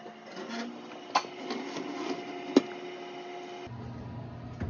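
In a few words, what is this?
oven rack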